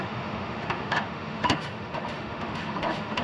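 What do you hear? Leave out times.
Hand tools working on a Ford Fiesta ST150's rear brake caliper carrier bolts: rapid metallic clicking and knocks.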